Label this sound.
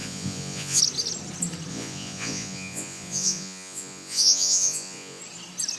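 purple martin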